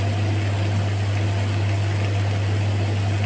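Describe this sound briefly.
Shrimp skewers sizzling on a hot stovetop grill pan, under a steady low hum.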